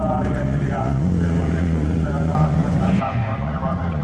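Several folkrace cars racing on a dirt track, their engines running hard, one holding a steady note for about two seconds midway, with a voice talking over them.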